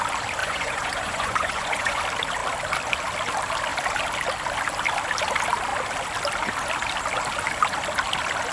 乾溪, Puli Township, Nantou County - Small streams
Stream sound, Small streams
Zoom H2n MS+ XY